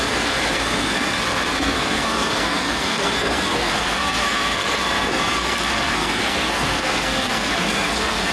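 Several robot vacuums running at once on a hardwood floor: a steady whirring of motors and brushes with a couple of faint high whines, and a few light clicks.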